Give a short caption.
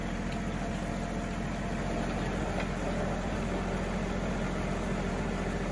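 John Deere compact tractor's diesel engine running steadily while it powers a backhoe attachment digging in a muddy trench.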